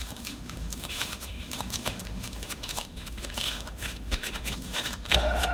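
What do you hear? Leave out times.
Gloved hands squeezing, kneading and patting a sticky minced-chicken mixture, giving a dense run of wet squishing and crackling.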